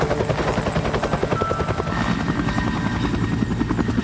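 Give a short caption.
Helicopter flying close overhead.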